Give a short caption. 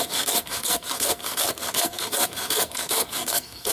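An Oregon folding pruning saw cutting by hand through a wooden log in push-pull strokes.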